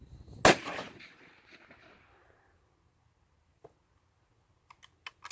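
A single shot from a scoped bolt-action .308 rifle about half a second in, its echo dying away over the next couple of seconds. From about three and a half seconds in come a few sharp metallic clicks as the bolt is worked.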